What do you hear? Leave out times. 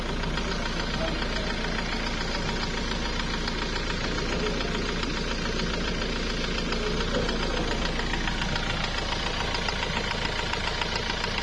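Toyota 1GD four-cylinder turbo-diesel engine running at idle with a steady, fast, even diesel clatter.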